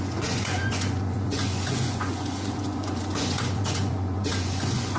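Vertical form-fill-seal tea pouch packing machine running: a steady hum under sharp mechanical clacks, single or in pairs, about once a second, as the jaws seal and cut each pouch.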